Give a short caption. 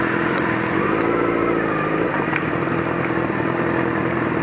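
Motorcycle engines running steadily as a group of motorcycles rides together, heard from among the moving bikes.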